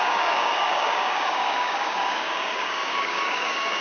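Large theatre audience giving a standing ovation: sustained applause, easing off slightly toward the end.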